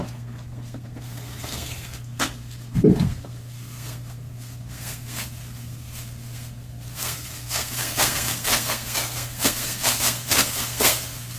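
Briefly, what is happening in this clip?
Off-camera handling noises.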